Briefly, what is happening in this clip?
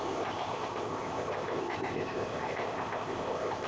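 Passenger coaches of the Netaji Express rolling slowly past at under 30 km/h.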